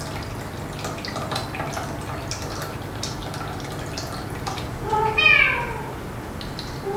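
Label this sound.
cat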